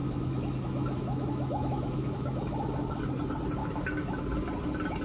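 Laboratory vacuum pump running just after being plugged in: a steady hum with a fast, even pulsing, as it pumps down the pressure in the apparatus.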